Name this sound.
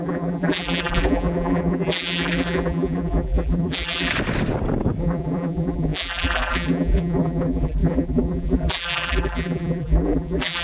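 rifle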